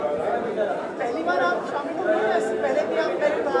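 Indistinct chatter: several voices talking at once, with no one voice standing out.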